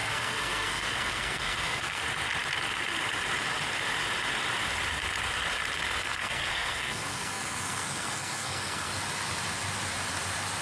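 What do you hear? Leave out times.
00 gauge model trains running on sectional track: a steady electric-motor whir and wheel noise, with a few clicks as wheels cross rail joints.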